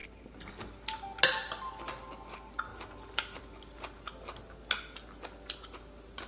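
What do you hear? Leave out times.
Chopsticks and a spoon clinking against ceramic bowls during a meal, a string of irregular light clicks.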